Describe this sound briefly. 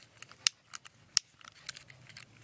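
Sharp, irregular clicks of a long-nosed utility lighter's piezo igniter being pulled over and over, trying to light the fuse of a bundle of firecrackers.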